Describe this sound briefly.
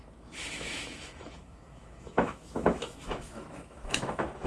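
Close-up mouth noises of a person eating.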